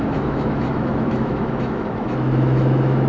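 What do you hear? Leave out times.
Lotus Evora's V6 engine with a loud aftermarket PbRacing exhaust, heard from inside the cabin while cruising over road and tyre noise. The engine note holds steady.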